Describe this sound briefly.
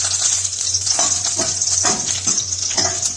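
Mustard seeds and dried red chillies sizzling in hot oil in a stainless steel kadai for a tempering, with many sharp clicks as a metal spoon stirs and scrapes the pan.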